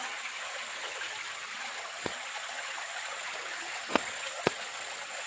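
A river swollen by flooding flowing steadily, an even rushing of water. Three sharp clicks cut through it, one around the middle and two close together later.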